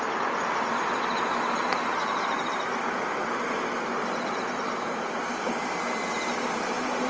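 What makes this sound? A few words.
jet airliner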